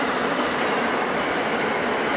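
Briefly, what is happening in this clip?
Amtrak ACS-64 electric locomotive and its Amfleet coaches passing through a station at speed: a loud, steady rolling noise of steel wheels on the rails.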